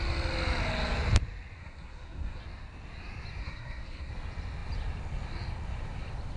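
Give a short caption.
Distant whine of an electric RC airplane's geared Himax brushless motor and 10x7 propeller, rising and falling in pitch as the plane manoeuvres and passes. Underneath is a low rumble of wind on the microphone.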